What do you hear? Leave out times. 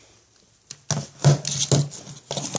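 Handling noise from a handheld camera being fumbled and moved about.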